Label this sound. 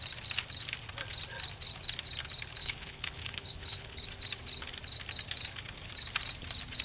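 campfire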